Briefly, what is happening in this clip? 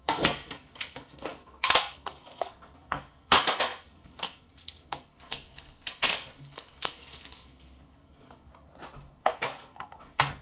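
Plastic shrink wrap on a hockey card box being cut and pulled off, crinkling, with irregular clicks, scrapes and knocks as the box and its lid are handled and opened.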